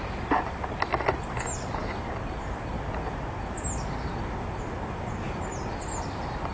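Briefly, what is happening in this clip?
Outdoor ambience.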